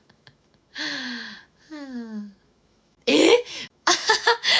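A young woman laughing: breathy bursts of laughter and falling, sighing 'haa' sounds, then a few loud, harsh bursts of laughter in the last two seconds.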